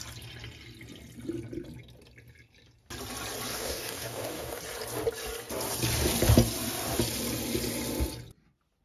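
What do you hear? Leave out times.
Dirty water poured out of a wet-dry vacuum's dirty-water tank into a stainless steel kitchen sink, with water splashing as the tank is emptied and rinsed.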